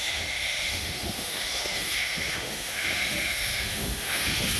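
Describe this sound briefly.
Narrow-gauge steam tank locomotive Lyd hissing steam as it works its train away.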